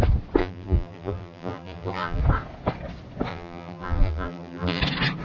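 Footsteps scuffing and striking on a rocky trail in a steady series of short sharp steps, with a hiker's breathing between them.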